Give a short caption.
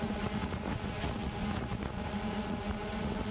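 DJI Phantom 2 quadcopter's electric motors and propellers buzzing steadily, heard up close from the drone itself, with wind noise on the microphone.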